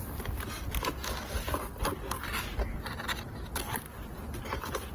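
Scraping and irregular small clicks of a flat scraper tool being worked into the entrance of a beehive.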